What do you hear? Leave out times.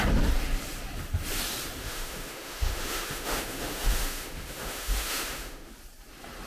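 Scattered quiet knocks, thumps and shuffles of a person moving about a small room.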